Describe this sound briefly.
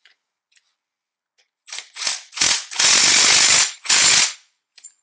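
Cordless impact wrench hammering on the threaded rod of a coil spring compressor, tightening it to compress a strut's coil spring. It runs in a few short bursts.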